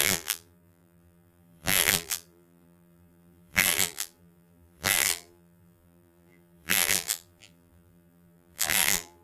Taurus G2c Dry Trigger Pull
Dry firing my 9mm Taurus G2c. Multi-Purpose. Recorded indoors using a Blue-Yeti microphone. Cleaned in Audacity.
military, foley, dry, shooter, snap, trigger, dry-fire, Taurus, gun, glock, 9mm, pull, police, switch, out-of-ammo, reload, pistol